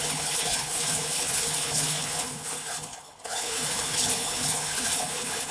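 Claes open-arm industrial sewing machine stitching leather: the motor and needle run steadily, stop briefly about three seconds in, then run again.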